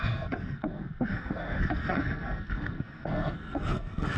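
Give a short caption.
Kayak paddle strokes splashing and river water rushing over a shallow riffle around a plastic kayak.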